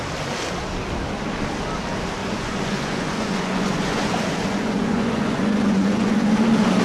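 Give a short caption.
Choppy inlet water and wind buffeting the microphone.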